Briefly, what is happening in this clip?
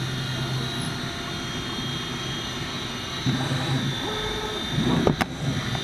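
CNC milling spindle running with a steady high whine as the cutter machines bone nut blanks under a hissing coolant spray.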